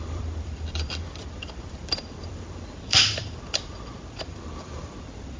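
Light metallic clicks of small parts and hand tools while a piston, pin and circlip are fitted into place, with one sharp snapping click about two and a half seconds in and a few softer ticks around it.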